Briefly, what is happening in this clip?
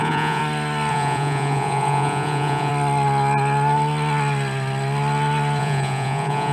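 Backpack brush cutter's small engine running at high speed under load as its shaft head digs a trench in the soil. The pitch wavers up and down.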